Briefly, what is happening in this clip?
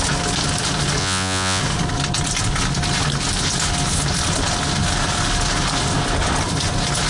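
Hands crushing and squeezing reformed gym chalk: a dense, continuous crunching and crumbling with fine crackles as the crunchy dried chalk breaks apart.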